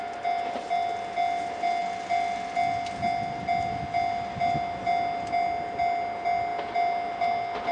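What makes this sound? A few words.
crossing bell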